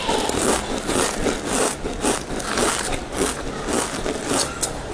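Close-up crunching of potato chips being chewed, crisp crunches about three times a second.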